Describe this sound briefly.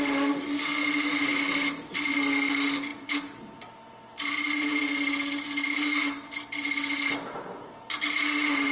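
Wood lathe spinning a wooden bell blank while a turning chisel cuts it, each pass a loud hissing cut over a steady hum. There are four passes with short pauses between them.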